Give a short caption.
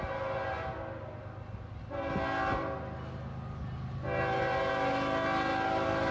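Diesel freight locomotive's air horn sounding a series of blasts, mostly long with a couple of short ones between. The last long blast is the loudest, with a low locomotive rumble growing beneath it as the train draws near.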